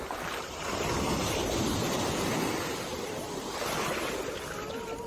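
Small waves breaking and washing up a sandy shore, the wash swelling about two seconds in and again around four seconds.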